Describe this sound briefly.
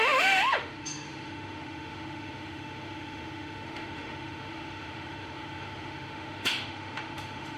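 Pneumatic angle grinder grinding a steel pipe, its pitch rising and falling under load.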